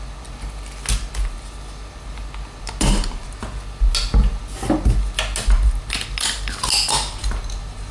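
Small hand tools being handled, picked up and set down on a wooden workbench: a single click about a second in, a sharp knock about three seconds in that is the loudest, then a run of lighter clicks and taps for a few seconds.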